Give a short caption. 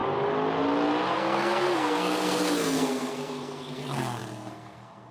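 Drag race car engines at full throttle, their pitch climbing as they pull away, heard in three short stretches that break off and start again abruptly.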